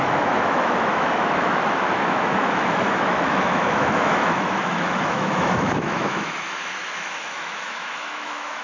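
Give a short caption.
Steady multi-lane freeway traffic.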